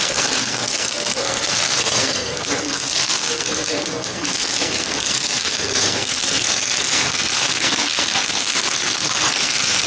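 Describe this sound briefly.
Thin clear plastic bag crinkling and rustling as hands handle and turn it over.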